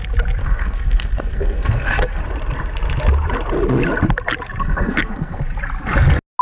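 Underwater sound from a submerged action camera: bubbles and rushing water with a low rumble and scattered clicks as swimmers move around it. Near the end it cuts to silence, and a loud steady one-pitch bleep tone comes in.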